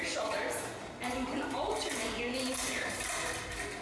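A woman's voice, with light metallic clinks from the TRX suspension straps' buckles as the straps swing during knee drives.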